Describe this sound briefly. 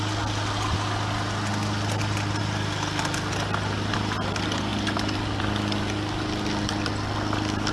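LGB G-scale model train running along garden-railway track: a steady low hum from the motor and gears that shifts in pitch now and then, with scattered clicks from the wheels on the rails.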